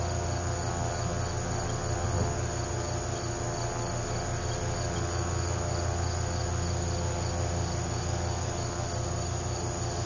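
Field crickets and other insects calling steadily: one unbroken high-pitched trill, with a second insect pulsing in an even, repeating beat a little lower, over a low steady hum.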